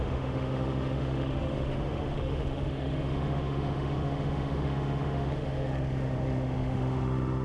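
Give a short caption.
Motorcycle engine running under load on the move, its pitch climbing as it accelerates.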